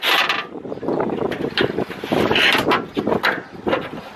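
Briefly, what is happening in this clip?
Irregular knocks, clicks and scrapes of work under a car with hand tools and a cordless drill/driver.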